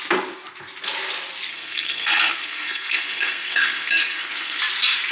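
Bowls and plates being cleared, clinking against each other with sharp knocks, then rinsed under running tap water that makes a steady hiss.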